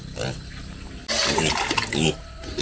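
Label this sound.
pig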